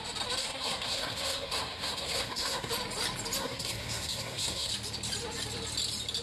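Mini excavator's diesel engine running steadily with a wavering whine, over a scatter of clanks and gravel scraping as the machine's bucket works the stones.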